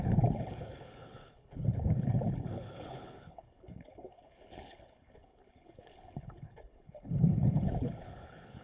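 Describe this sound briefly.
Diver's exhaled breath bubbling out of a regulator underwater.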